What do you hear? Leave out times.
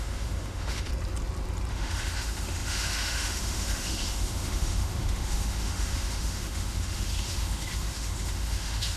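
Morel mushrooms frying in hot oil in a cast-iron skillet as they finish cooking: steady sizzling and bubbling that swells louder several times as pieces are turned with a fork.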